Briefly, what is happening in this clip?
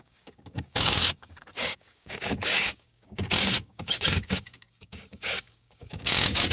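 Cordless drill backing screws out of an OSB wooden crate.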